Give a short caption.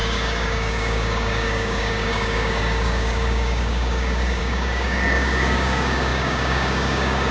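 Truck engine running steadily under way across a field, heard from inside the cab.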